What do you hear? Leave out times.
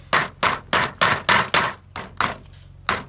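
Hammer driving small nails into a wooden medium Langstroth beehive frame.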